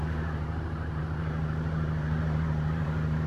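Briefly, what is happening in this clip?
Heavy diesel truck engine running at a steady drone, heard from inside the cab while driving, with road noise over it.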